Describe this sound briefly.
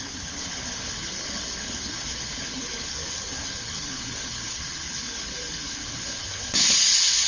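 Pneumatic piston filling machine dispensing liquid soap into a bottle, with a steady hiss of air.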